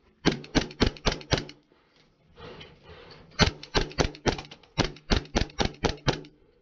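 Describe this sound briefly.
Airsoft rifle firing full-auto bursts.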